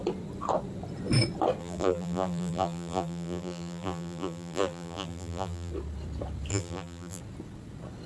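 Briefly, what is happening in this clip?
Close-miked biting and chewing of baked clay pieces: many sharp, dry crunches in an irregular run.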